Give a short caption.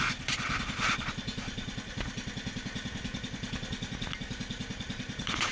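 Small engine of a homemade 2x2 mini bike running steadily, with its front-wheel chain drive turning and giving off irregular metallic rattles and clicks.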